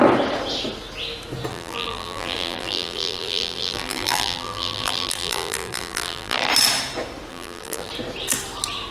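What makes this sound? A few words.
egg cracking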